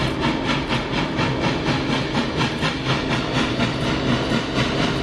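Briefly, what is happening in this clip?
Union Pacific Big Boy 4014, an articulated 4-8-8-4 steam locomotive, working hard as it approaches, its exhaust beating in a fast, even rhythm over the running noise of the train. The beat is the galloping exhaust of an articulated engine whose two sets of cylinders exhaust out of step.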